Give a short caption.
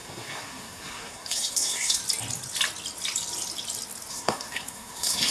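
Water running and splashing as hands are washed under it, with a few sharper splatters.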